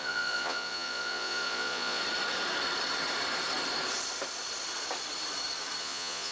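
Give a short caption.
A diesel-hauled passenger train passing close by.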